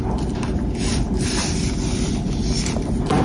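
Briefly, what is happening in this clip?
Leather strap of a Coach Berkeley backpack sliding and rubbing against the bag as it is threaded through and pulled up, faint.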